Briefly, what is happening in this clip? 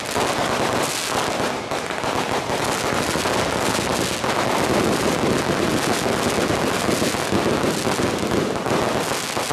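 Firecrackers and fireworks going off without pause: a dense, rapid crackle of bangs from firecrackers burning on the street, with aerial fireworks bursting overhead.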